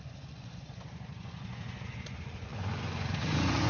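An ATV engine running, getting much louder over the last second and a half as the quad approaches, then the rush and splash of water as it ploughs through a deep puddle near the end.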